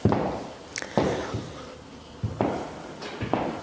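Stiletto-heeled boots clicking on a hard studio floor as the wearer walks and turns, about eight separate heel strikes at an uneven, unhurried pace.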